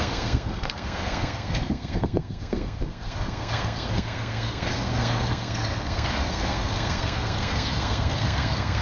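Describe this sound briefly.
CSX freight train passing close by: a steady low rumble and rattle of freight cars rolling over the rails, with wind buffeting the microphone.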